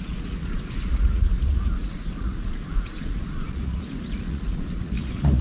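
Small birds chirping in short, scattered calls over a low outdoor rumble that swells about a second in, with one soft knock about five and a half seconds in.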